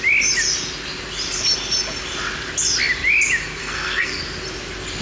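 Birds in trees giving short chirps and whistles, scattered irregularly through, over a faint steady hiss.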